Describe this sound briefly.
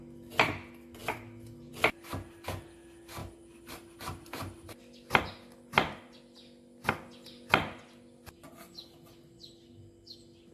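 Kitchen work: a run of sharp knocks and clatter of utensils and dishes.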